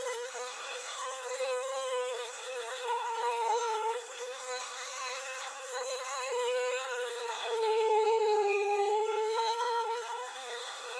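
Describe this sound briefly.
Compact trim router running in a router sled, its bit planing the face of a wooden slab: a steady high motor whine over a rushing cutting noise.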